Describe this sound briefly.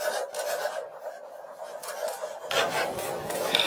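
Scattered light taps and knocks.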